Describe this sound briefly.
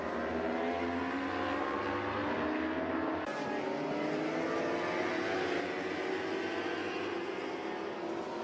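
Racing motorcycle engines on the circuit, several overlapping, each one's pitch sliding up and down as the bikes go by.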